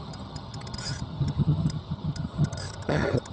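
Fishing reel being cranked, its gears clicking in short runs as line is reeled in on a hooked alligator.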